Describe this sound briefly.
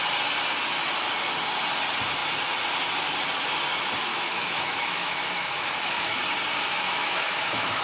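Large vertical band saw ripping a coconut-wood plank fed through by hand.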